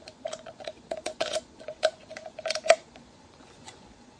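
Starbucks Via instant coffee stick packet crinkling and crackling as it is torn open by hand, a rapid run of small crackles that stops about three seconds in.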